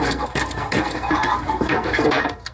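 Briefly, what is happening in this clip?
Hens clucking on and off.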